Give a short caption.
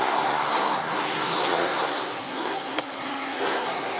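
A motor vehicle's engine accelerating past.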